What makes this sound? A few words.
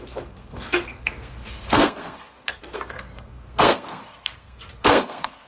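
pistol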